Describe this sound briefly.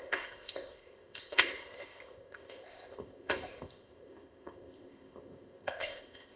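Table knife and fork clinking and scraping on a plate while cutting up a fried egg. There are about ten sharp clinks spread out.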